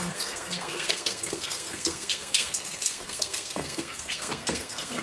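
Footsteps scuffing on a dusty concrete tunnel floor: an irregular run of short clicks and scrapes.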